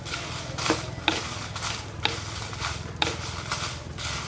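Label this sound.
stirring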